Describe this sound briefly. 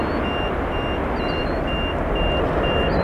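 Boeing 777 Freighter's two GE90-110B1L turbofans at takeoff thrust, a loud steady roar as the jet climbs away.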